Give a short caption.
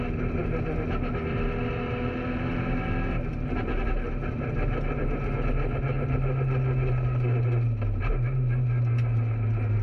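Peugeot 208 R2 rally car's 1.6-litre four-cylinder engine, heard from inside the stripped cabin, driven hard on a stage: the revs climb and drop again at several gear changes, over steady road and tyre noise.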